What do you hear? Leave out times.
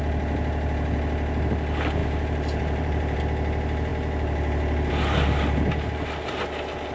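Yanmar B37 mini excavator's diesel engine running while the arm moves.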